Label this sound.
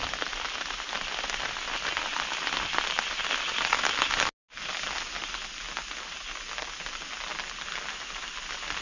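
rain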